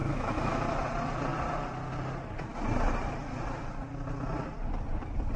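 Kawasaki Versys motorcycle engine running under way, with wind and road noise; the engine note grows louder about three seconds in.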